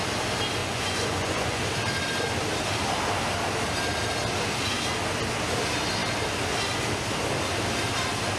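Baader 444 heading and gutting machine running steadily as whole fish are fed into its drum to be headed and gutted: a continuous, even mechanical noise with no clear beat.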